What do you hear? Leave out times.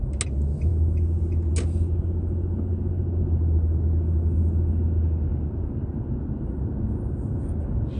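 A car's engine and road noise as a low, steady rumble, picked up by a dashboard drive recorder inside the cabin.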